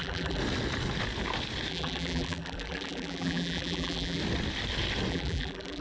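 Wind buffeting the microphone over a low, steady rumble, as from a camera moving along with a ride. It eases about five and a half seconds in.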